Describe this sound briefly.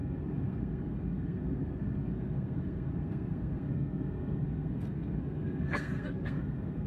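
Airbus A320 cabin noise in flight.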